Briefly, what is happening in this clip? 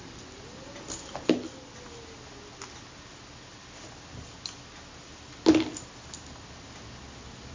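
Small metal clicks and taps of a screwdriver and lens parts as the mount screws go back into a Schneider Retina Xenon lens, scattered and irregular, with two sharper clicks early on and a run of quick ticks later.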